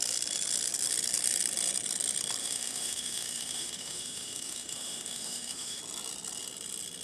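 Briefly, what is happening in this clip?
HO-scale electric switcher locomotive model running along its track, its small motor and gears whirring steadily.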